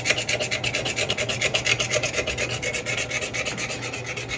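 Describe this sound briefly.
A metal scrubber being rubbed rapidly back and forth over the glass top of an electric range: a continuous run of quick, gritty scraping strokes.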